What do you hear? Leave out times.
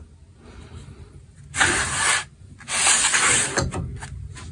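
Hand scraper cutting the toolpost seat on a Holbrook lathe's cast-iron topslide: three spells of quick, rhythmic scraping strokes with short pauses between them, a roughing pass to bring the surface within a thou.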